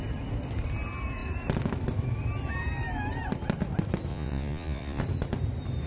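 Aerial fireworks going off in a rapid, irregular series of bangs and crackles over a steady low rumble, with the loudest bang about five seconds in.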